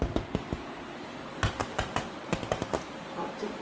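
Irregular sharp taps and clicks against a window pane, in two quick runs: several in the first second, then another run from about one and a half seconds in to about three seconds.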